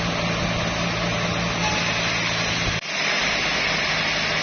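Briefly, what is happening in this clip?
Sawmill machinery running.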